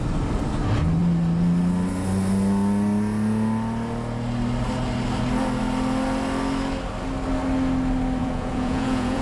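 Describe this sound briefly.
Race car engine heard from inside the cockpit, pulling hard up through the gears with the revs climbing and stepping at each shift.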